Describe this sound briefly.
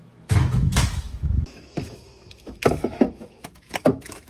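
A stick held crosswise in a golden retriever's mouth knocking against a car's open rear door frame.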